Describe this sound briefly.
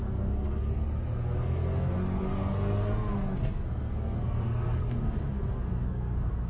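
Stock Toyota Supra JZA80's twin-turbo 2JZ-GTE straight-six heard from inside the cabin.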